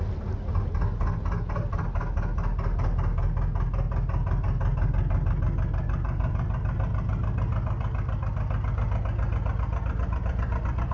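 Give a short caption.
Narrowboat's diesel engine running slowly, with a steady, even beat.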